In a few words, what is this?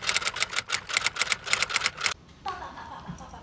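typewriter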